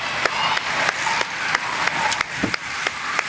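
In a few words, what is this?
bicycle pack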